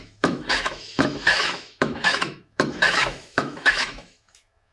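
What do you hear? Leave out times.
Hand woodworking with no power tools.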